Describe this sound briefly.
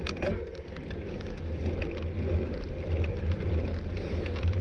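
Low wind buffeting and road rumble on a handlebar-mounted camera's microphone as a road bike climbs.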